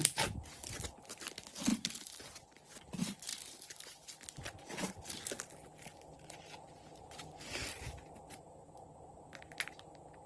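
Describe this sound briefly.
Fluffy slime being stretched, folded and pressed by hand, giving off dense crackling and popping.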